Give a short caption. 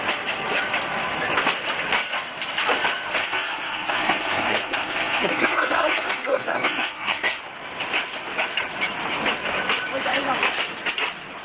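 Passenger train moving alongside a platform, its wheels clacking on the rails, with people's voices mixed in.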